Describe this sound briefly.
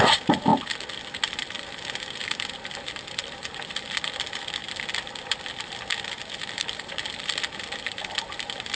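Gladiator 110 speargun shot heard underwater.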